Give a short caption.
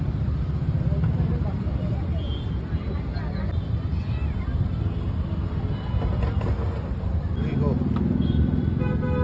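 Road traffic running steadily.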